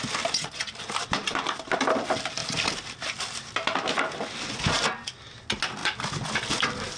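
Cardboard packing inserts being pulled out of a shipping box and tossed aside: irregular scraping and rustling of cardboard with scattered knocks.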